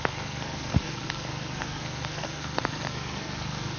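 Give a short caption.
Steady hiss and crackle of an old optical film soundtrack, dotted with small clicks and a few louder pops.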